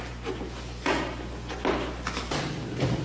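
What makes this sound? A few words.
convertible top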